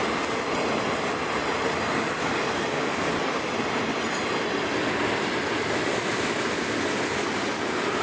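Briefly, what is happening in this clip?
Freight train cars rolling past close by, a loud, steady noise of wheels running on the rails.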